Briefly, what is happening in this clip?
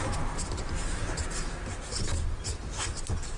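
Plastic roof vent being wound open by its hand crank: scattered clicks and plastic rubbing and scraping from the winding mechanism.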